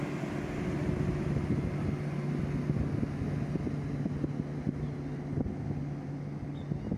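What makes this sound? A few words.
engine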